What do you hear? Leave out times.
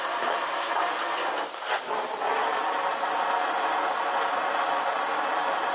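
A few light clicks and knocks.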